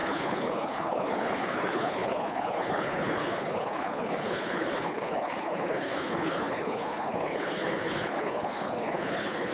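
Hand-held gas torch burning with a steady roar while it is swept back and forth a few inches over freshly poured epoxy to pop the surface bubbles. The sound swells and fades slightly about every second and a half as the flame sweeps.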